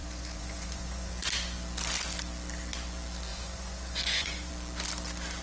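Plastic end caps being pulled off a replacement water-ionizer filter cartridge: a sharp click about one and a half seconds in, another near three seconds, and several short scratchy plastic rustles, over a faint steady hum.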